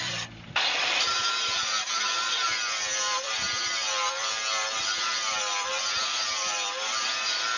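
Angle grinder's abrasive disc grinding a steel knife blade. A steady grinding hiss carries a whine whose pitch wavers as the disc is pressed and eased on the steel. The sound drops out briefly about half a second in.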